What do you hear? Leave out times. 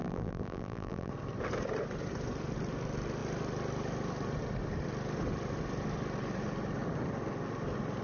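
Motorcycle engine running steadily while riding, with wind and road noise.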